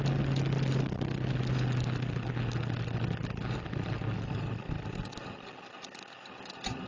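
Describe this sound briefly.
Sport motorcycle engine running at a steady road speed, heard along with wind and road noise on a wet road.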